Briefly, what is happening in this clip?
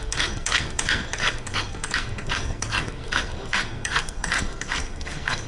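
Hand-twisted pepper mill grinding black peppercorns: a continuous run of dry, rapid clicks as the top is turned back and forth.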